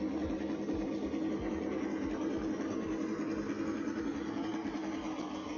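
Axial SCX10 RC rock crawler's electric motor and gears whining steadily as it crawls slowly over rocks.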